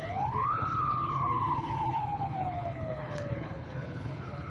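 A siren wails once: its pitch climbs quickly for under a second, then falls slowly over about three seconds. Crowd chatter continues underneath.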